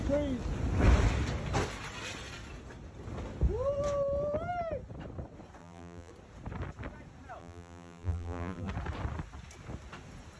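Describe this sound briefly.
Tornado wind and rain rushing across a phone microphone.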